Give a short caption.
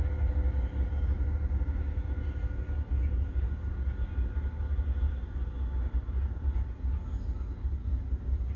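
Container wagons of a freight train rolling past on the track: a steady low rumble.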